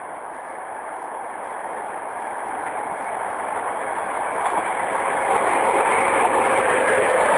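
Electric-locomotive-hauled TLK passenger train approaching at speed: a steady rush of wheels on rail that grows louder throughout as it nears.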